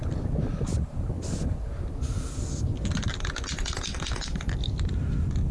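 Aerosol spray paint can hissing in short bursts as lines are sprayed onto a cinder block wall. About two and a half seconds in, a fast clattering rattle for about a second and a half, typical of the can's mixing ball as the can is shaken. Wind rumbles on the microphone throughout.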